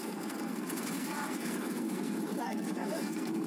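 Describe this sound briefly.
Cabin noise of a Ryanair Boeing 737-800 landing, heard over the wing: a steady low roar of engines and airflow.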